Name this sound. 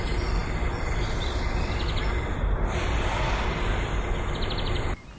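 ambience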